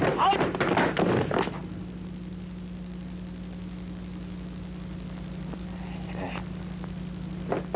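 Kung fu film fight soundtrack: men's shouts and yells with hit sounds in the first two seconds, then a steady low electrical hum for about six seconds. Near the end come a few sharp knocks and another burst of shouting.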